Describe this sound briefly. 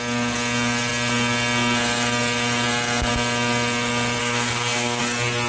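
Ultrasonic cleaner running with a steady electric buzzing hum, its bath full of small model-car parts.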